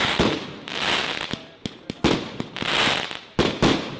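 49-shot 1.2-inch fireworks cake (Triplex TXB058 Blaze) firing in sequence: sharp bang reports about every half second to a second, some in quick pairs, each trailed by a hissing crackle of the bursting stars that swells and fades.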